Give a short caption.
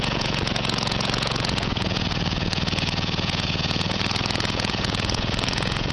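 Honda GC160 single-cylinder four-stroke overhead-cam engine starting.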